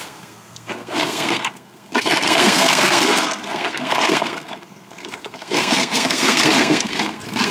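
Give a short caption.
Ice and meltwater sloshing and clattering in a cooler as a hand rummages through it, in a series of splashy bursts.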